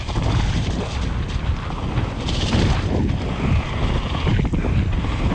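Wind rushing over the microphone of a mountain bike descending a wet dirt trail at speed, with the tyres rolling over the dirt and occasional knocks and rattles from the bike over bumps.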